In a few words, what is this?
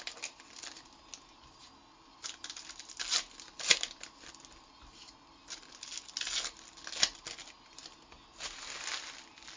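card pack wrapper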